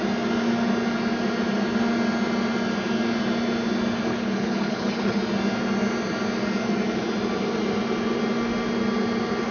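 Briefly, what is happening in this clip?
Steady hum of a powered-up but idle AXA VARIO vertical machining center: a constant drone with a faint steady whine of higher tones above it.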